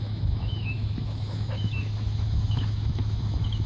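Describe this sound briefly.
A horse's hoofbeats on sandy grass as the mare is ridden at a steady gait, over a steady low hum.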